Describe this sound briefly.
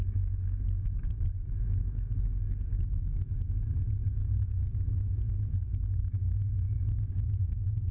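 Low engine and road rumble of a Mazda6 heard from inside its cabin while driving, the engine note shifting in pitch a few times as the car changes speed.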